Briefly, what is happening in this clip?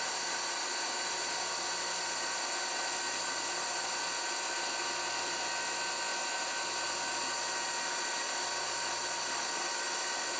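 Lisle drill-bit grinder's electric motor spinning its grinding wheel at a steady pitch.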